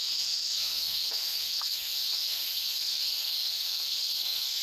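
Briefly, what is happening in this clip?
Cicadas singing in a dense, steady chorus: one continuous buzz, with a higher buzz above it that comes and goes.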